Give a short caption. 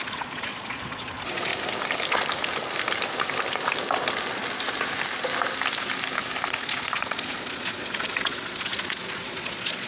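Chicken pieces coated in crushed potato chips deep-frying in hot oil: a steady sizzle full of small crackles and pops.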